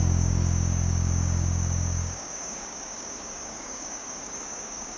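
A low, steady hum that stops about two and a half seconds in, leaving a faint, steady high-pitched whine over faint hiss.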